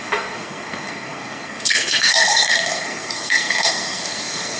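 Hard seltzer poured from an aluminium can into a drinking glass: a faint, uneven trickle and splash starting about two seconds in and dying away a couple of seconds later.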